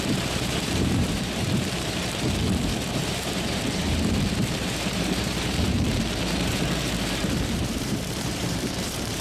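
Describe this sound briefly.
Heavy rain hitting a moving car's roof and windscreen, heard from inside the cabin as a steady hiss, with road and tyre noise underneath.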